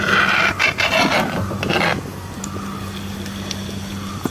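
A utensil scraping and rubbing against the inside of a cooking pot with fenugreek seeds frying in oil, several rough rasping strokes over about two seconds, then quieter.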